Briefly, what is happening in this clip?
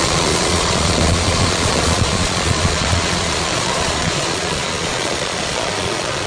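Airbus A340's four jet engines running as the airliner turns onto the runway to line up for takeoff: a steady rushing roar that gradually eases a little.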